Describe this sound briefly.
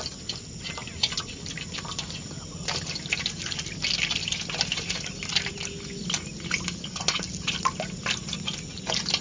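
Live fish flapping and splashing in shallow water in a metal basin, giving irregular small splashes, drips and taps.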